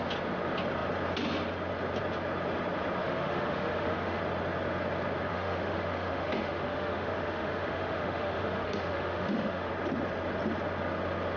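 Semi-truck diesel engine idling steadily, with a few short knocks and clanks scattered through, the loudest about 1 and 9 seconds in.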